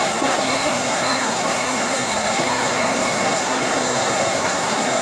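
Steady electrical hum with a rushing hiss from the running high-voltage tube-amplifier test bench, with a faint click about half a second in.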